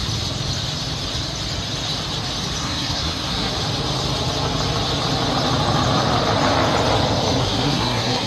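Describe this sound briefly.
Outdoor road ambience.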